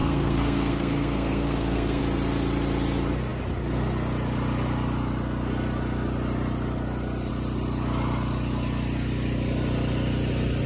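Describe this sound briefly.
The gas engine of a direct-drive pressure washer running steadily.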